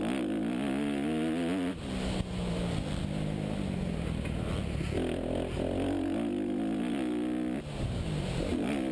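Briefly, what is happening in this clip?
Honda 250 motocross bike's engine racing around a dirt track, heard from on the bike: the pitch repeatedly climbs as it accelerates through the gears and drops off into the corners, with wind noise over the microphone.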